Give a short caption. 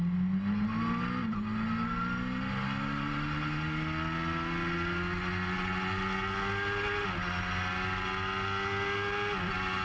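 Suzuki GSX-R600 K4's inline-four engine with an aftermarket Werx exhaust, heard from on board while riding at moderate revs.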